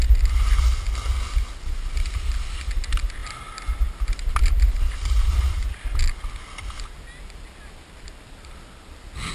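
Wind buffeting the microphone of a camera worn by a downhill skier, a gusty low rumble, over the scrape and hiss of skis carving through chopped-up snow. The wind rumble eases about three-quarters of the way through as the skier slows.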